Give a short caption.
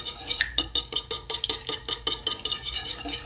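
Small battery-powered handheld whisk whirring as it beats egg and melted butter in a bowl.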